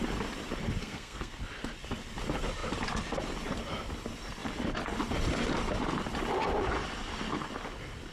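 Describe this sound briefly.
Mountain bike descending a rocky, loose-stone trail: tyres crunching and clattering over rock, with frequent knocks and rattles from the bike and a low rumble throughout.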